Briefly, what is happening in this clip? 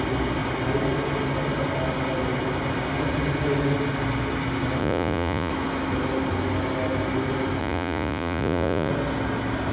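Steady hum and hubbub of a busy exhibition hall, with faint indistinct voices in the background.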